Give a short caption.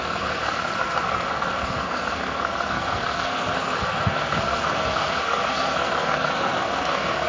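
Diesel engine of an Iveco rigid lorry running at low speed as the truck creeps slowly closer, growing steadily louder.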